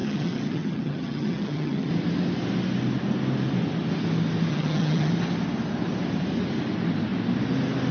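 Steady distant engine rumble with a faint low hum, even in level throughout.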